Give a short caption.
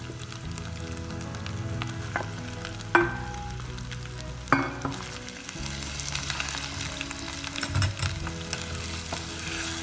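Food frying and sizzling in hot oil in a pan while it is stirred.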